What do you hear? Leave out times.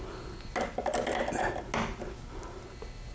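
Steel snap ring being worked down the splined mainshaft of a Super T10 four-speed transmission: scattered light metallic clicks.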